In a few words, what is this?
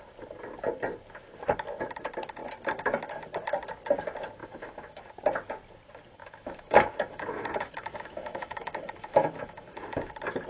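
crab pot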